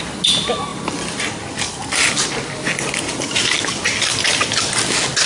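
Macaque biting and chewing a chunk of watermelon: irregular crunches and crackles, with a sharp click about half a second in and the crunching growing busier after about two seconds.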